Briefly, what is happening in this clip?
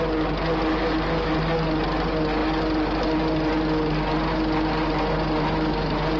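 1926 Fordson Model F tractor under way, its four-cylinder engine running steadily with a steady whine from the worm-gear rear end.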